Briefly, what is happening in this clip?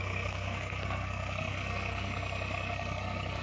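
Diesel tractor engine running steadily at a low idle, with a regular low throb.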